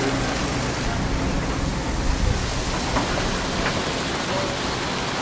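Road traffic on a wet road: a large truck's engine hums close by and fades out about half a second in, leaving a steady hiss of slow-moving traffic.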